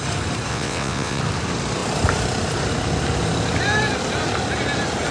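Steady low rumble of vehicle engines on the street as a van drives past close by, with a single sharp knock about one and a half seconds in and faint distant voices.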